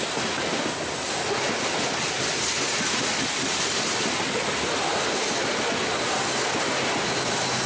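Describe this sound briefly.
Full-size BNSF freight train rolling past: steel wheels clattering along the rails.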